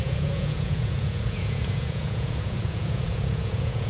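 Steady low outdoor rumble, with a few faint, short, falling chirps.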